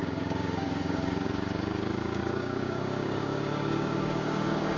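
Suzuki GSX250R's parallel-twin engine running on the road, its pitch rising gradually through the second half as the bike speeds up, over a steady rush of wind.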